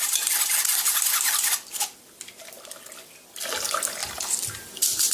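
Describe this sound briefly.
Meat stock poured from a pot through a wire-mesh sieve into a glass bowl, splashing. Later comes a run of sharp clicks and scrapes as a metal slotted spoon works against the sieve.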